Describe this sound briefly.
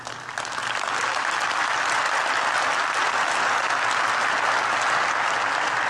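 Large audience applauding.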